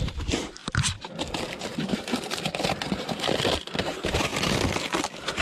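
Aluminium foil crinkling and crackling in irregular bursts as hands peel it open from around a wrapped baked potato.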